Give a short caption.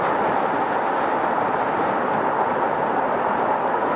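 A car driving on a road, heard from a camera mounted on its roof.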